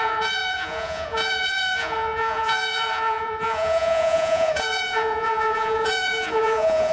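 Horns of a CFR class 65 GM diesel locomotive sounded in a rapid run of short blasts of changing pitch, played like a tune, with one longer blast near the middle of the run.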